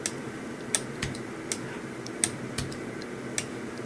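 About seven faint, irregular clicks of a computer keyboard and mouse: the left-bracket key being tapped to make the brush smaller between drawn strokes.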